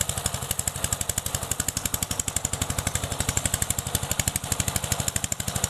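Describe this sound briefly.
The 12 HP single-cylinder diesel engine of a two-wheel power tiller runs steadily under load as it puddles a flooded paddy, its firing strokes coming as a rapid, even beat.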